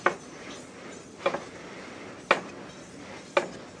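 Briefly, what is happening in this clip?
Chef's knife slicing a lemon into rounds on a wooden cutting board.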